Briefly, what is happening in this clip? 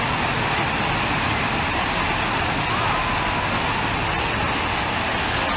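Steady rushing and splashing of an artificial waterfall on a mini golf course, even in level throughout, with faint voices in the background.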